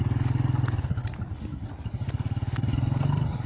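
Small motorcycle engine running at low speed along a rough dirt track, with scattered clatter from the bumps. The engine note softens about halfway, builds again, then eases off shortly before the end.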